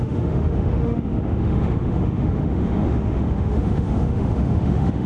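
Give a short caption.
Motorcycle and scooter engines running steadily at riding pace in a group ride, heard from the back of a moving Vespa with wind rumble on the microphone.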